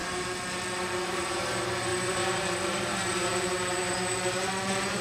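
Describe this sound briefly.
DJI hexacopter's six electric motors and propellers whirring in flight, a steady multi-toned buzz whose pitch wavers as the motors speed up and slow down.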